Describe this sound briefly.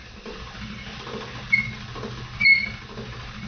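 Hand-cranked pasta machine rolling a sheet of dough.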